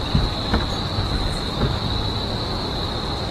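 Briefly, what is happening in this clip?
Crickets trilling in one steady, unbroken high-pitched drone.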